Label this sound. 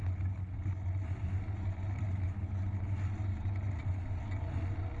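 bicycle riding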